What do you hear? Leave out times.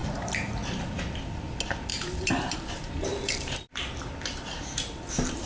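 Close-up eating sounds: wet chewing and lip smacking, and frequent sharp clicks as metal rings and bracelets knock against ceramic plates while curry and biryani are scooped up by hand.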